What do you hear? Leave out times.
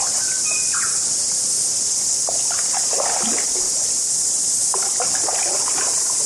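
Steady high-pitched insect chorus from the bush.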